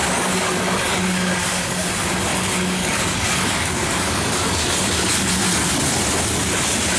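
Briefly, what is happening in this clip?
Loaded coal cars of a freight train rolling past at close range: steady noise of steel wheels on the rails, with a low hum underneath.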